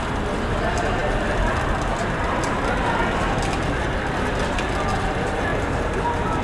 Köln, Maastrichter Str., backyard balcony - night ambience
backyard, night ambience: city sounds, voices, echo of trains
(SD702, Audio Technica BP4025)
Köln, Deutschland